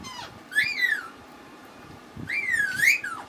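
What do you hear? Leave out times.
A bird calling repeatedly in the background, with short whistled calls that slide up and down, coming in groups. Underneath are soft, wet squelching sounds of rice and fish curry being mixed by hand on a plate.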